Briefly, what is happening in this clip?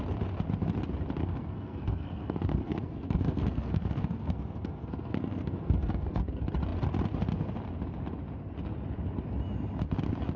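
Fireworks display: a continuous barrage of shell bursts under a dense, rapid crackle of many small sharp pops.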